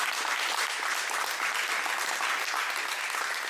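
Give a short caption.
Audience applauding, a dense patter of many hands clapping that begins at once and keeps up steadily.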